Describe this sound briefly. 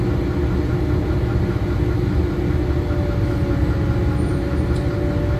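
Inside a LiAZ-5292.21 city bus: the diesel engine runs with a steady low rumble while the bus stands or creeps in traffic.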